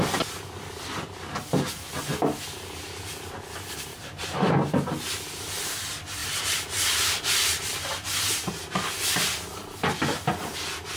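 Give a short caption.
A cloth wiping back and forth over the primed and sanded fiberglass fender to degrease it, a continuous rubbing with frequent sharp knocks as the panel is handled.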